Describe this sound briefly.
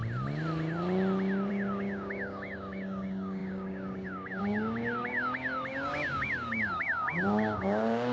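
Rally car driven hard: the engine's revs climb and drop again and again with gear changes and lifts off the throttle, over a fast run of short high chirps.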